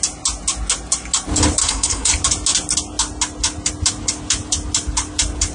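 Dash mini toaster oven's mechanical timer dial ticking evenly, about four ticks a second, as it counts down the cooking time.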